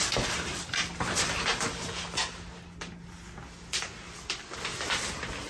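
Shower curtain and plastic liner being pushed aside by hand: rustling with several sharp clicks and knocks, the loudest about a second in.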